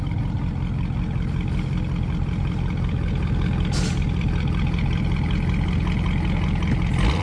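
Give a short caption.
Dodge Challenger's 6.4-litre HEMI V8 running loudly through its modified exhaust, blipped several times so the pitch rises and falls.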